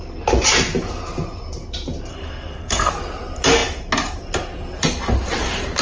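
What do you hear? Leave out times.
A metal scooping utensil knocking and clinking against a cooking pot as cooked carrots and sweet potatoes are scooped out of the rice and drained.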